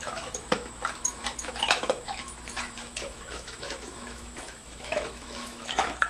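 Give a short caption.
Great Dane chewing ice cubes: irregular, sharp crunching cracks throughout, with a few short dog whimpers.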